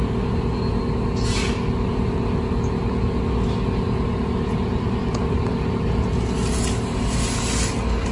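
Steady low mechanical rumble and hum, with a short hiss about one and a half seconds in and a longer hiss around six and a half to seven and a half seconds in.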